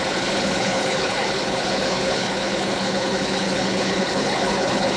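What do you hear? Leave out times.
Steady machine hum with a fan-like rush, heard from inside a car's cabin, holding an even pitch and level throughout.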